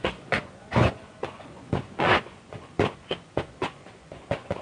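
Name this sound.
spinning top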